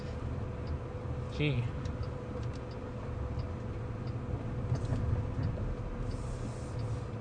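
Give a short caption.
Low rumble of road and tyre noise inside the cabin of a Waymo self-driving Chrysler Pacifica minivan as it rolls along, with a faint steady hum throughout.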